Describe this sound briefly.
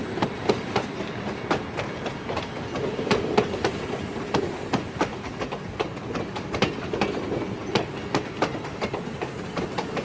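A short train horn blast that cuts off abruptly.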